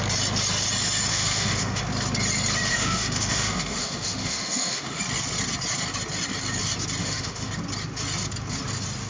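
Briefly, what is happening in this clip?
Komatsu D31P bulldozer's diesel engine running under load as the dozer pushes crushed limestone rubble with its blade, with clattering and scraping from the tracks and rock.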